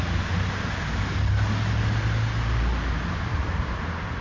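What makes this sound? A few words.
background noise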